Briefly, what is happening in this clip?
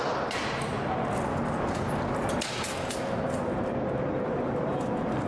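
A few sharp cracks of rattan sword blows landing on shield and armour in armoured sparring.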